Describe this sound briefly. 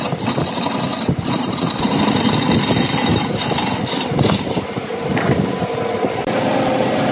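Wood lathe turning a large wood blank while a turning tool cuts it: a fast, uneven run of knocks over steady scraping.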